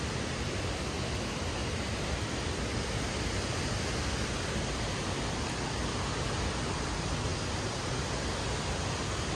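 Nooksack Falls: steady, even rushing of falling water.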